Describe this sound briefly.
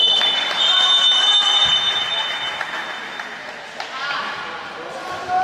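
Referee's whistle blown for full time.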